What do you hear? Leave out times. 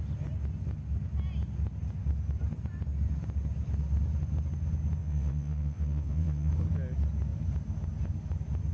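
Engine of a 1967 Oldsmobile convertible running in a steady low rumble as the car cruises slowly.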